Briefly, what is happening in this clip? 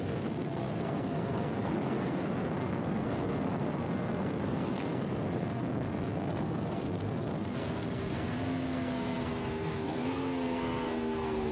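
Yamaha MT-10's crossplane inline-four at about 200 km/h, mostly buried under heavy wind rush on the microphone.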